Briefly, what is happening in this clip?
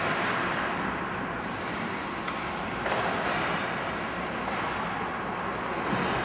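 Ice hockey play: skates scraping and carving the ice with sharp clacks of sticks and puck against each other and the boards.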